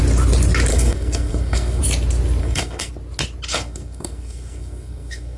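Pomeranian chewing a hard probiotic dental chew stick, with sharp crunching clicks, several in quick succession around the middle. A low rumble is loudest in the first second, then drops away.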